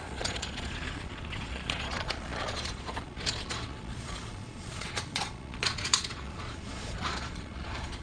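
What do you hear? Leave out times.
A small die-cast Thomas toy engine pushed by hand along plastic toy track.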